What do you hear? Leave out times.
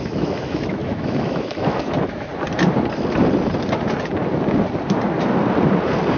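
Wind buffeting the rider's camera microphone over the rumble of mountain bike tyres rolling fast on dirt singletrack.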